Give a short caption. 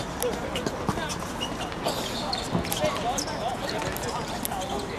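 A football being kicked and bouncing on a hard outdoor court, heard as a few sharp thuds scattered through, with players' voices calling in the background.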